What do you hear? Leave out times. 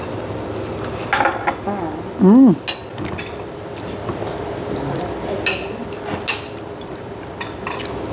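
Close-up eating sounds: wet chewing and lip smacks, with scattered sharp clicks of a fork against dishes.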